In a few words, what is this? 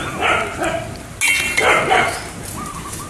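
animal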